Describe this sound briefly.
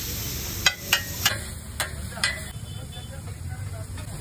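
Metal spatula scraping and knocking on a large flat iron griddle while tomato-onion masala sizzles on the hot plate.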